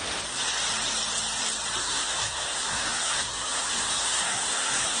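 Heavy rain driven by strong storm winds: a steady, even rushing hiss.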